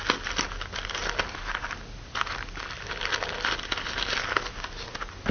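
Parachute canopy fabric and shroud lines rustling and crinkling as they are handled and unbundled, in a run of short crackles with a brief lull about two seconds in.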